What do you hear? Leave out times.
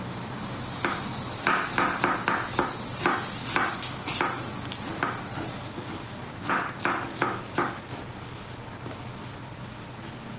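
Kitchen knife chopping smoked beef on a cutting board.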